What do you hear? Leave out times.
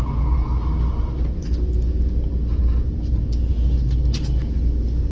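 Steady low room rumble.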